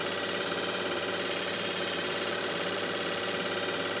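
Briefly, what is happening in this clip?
Film projector running steadily: an even mechanical whir and hum with fixed tones, unchanged across every picture cut.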